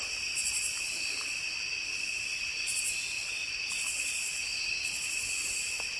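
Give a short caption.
Night insect chorus: crickets trilling steadily.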